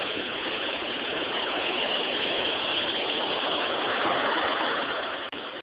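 Surf washing onto a beach, heard as a steady rushing noise that swells a little midway and drops off sharply near the end.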